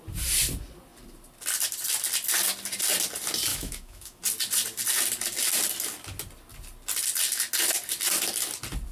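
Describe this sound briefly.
Foil trading-card pack wrappers being torn open and crinkled, in repeated bursts of rustling, with the cards handled and set down on the table in soft thuds.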